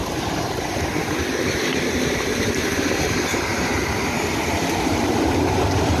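Steady roadside noise: wind rumbling across the microphone mixed with road traffic, with no distinct event standing out.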